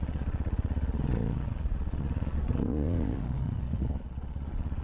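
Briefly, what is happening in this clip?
Husaberg FE350's 350 cc four-stroke single-cylinder engine running as the dirt bike is ridden on a rough trail, its revs rising and falling again and again as the throttle is opened and shut.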